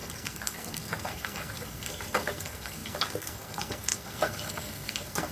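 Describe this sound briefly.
Eggs frying in hot oil in a pan: a steady sizzle full of many small crackles and pops.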